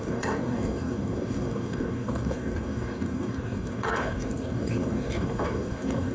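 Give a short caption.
Pot of mutton nihari simmering steadily while oil is skimmed off the top with a spoon, with a few sharp clinks of the spoon against the pot.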